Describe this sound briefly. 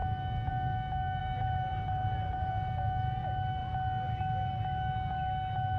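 A steady, unbroken siren-like tone that holds one pitch, over a low rumble of road traffic.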